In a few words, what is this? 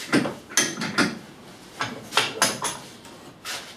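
hammer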